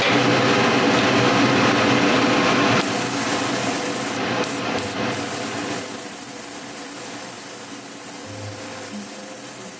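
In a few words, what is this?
airbrush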